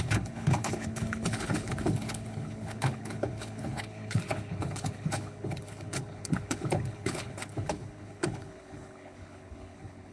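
Irregular knocks, clunks and rattles in an aluminium fishing boat as a freshly landed fish is handled and knocks against the hull and gear, growing sparser near the end, over a faint steady hum.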